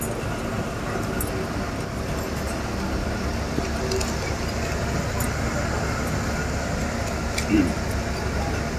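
Steady low background rumble of an open-air gathering sitting in silence, with a few faint clicks and a short sliding sound about seven and a half seconds in.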